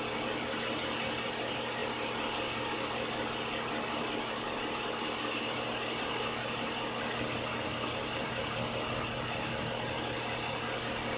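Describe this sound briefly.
The pump of a homemade foaming car-wash system running steadily, a constant motor hum with a water hiss over it.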